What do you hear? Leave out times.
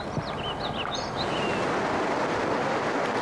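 River water running past a whitewater kayak.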